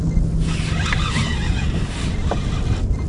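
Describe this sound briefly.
Wind buffeting the microphone and water washing against a kayak hull on open ocean, a steady low rumble with a few faint clicks.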